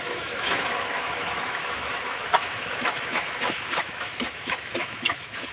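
Boiled macaroni sliding off a steel plate into a hot kadhai of masala over a faint sizzle, then a metal spoon stirring it, clicking and scraping against the pan two or three times a second.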